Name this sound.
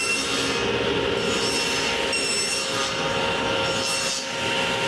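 table saw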